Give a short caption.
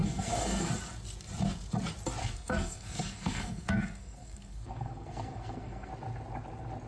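Food sizzling in a hot pan while a utensil stirs it, clacking against the pan many times.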